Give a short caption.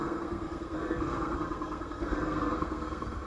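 Many children's songs playing over one another, sped up and heavily distorted into a dense, buzzing mash with a strong low rumble.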